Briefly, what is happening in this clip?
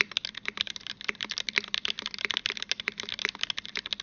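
Steady fast typing on an Mc65 mechanical keyboard with an aluminium plate, Gateron KS3 switches lubed with Krytox 205g0 and filmed, and GMK keycaps.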